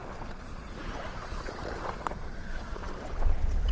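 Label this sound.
wind and waves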